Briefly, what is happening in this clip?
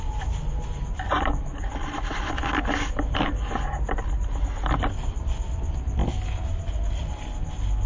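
Duckling pecking corn kernels off a tile floor: irregular clicks and scrapes of its bill against the tiles and kernels.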